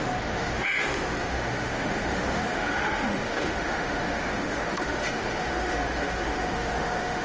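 Steady outdoor hum of distant city traffic heard from high above, with a faint steady tone, a few light clicks and a brief louder sound about half a second in.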